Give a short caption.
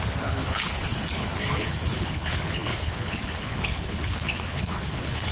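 Steady high-pitched drone of insects, two even tones held without a break, with scattered sharp clicks and ticks now and then over a low background hum.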